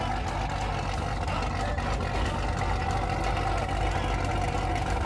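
Sixth-generation Chevrolet Camaro's engine idling steadily, heard close at its quad exhaust tips.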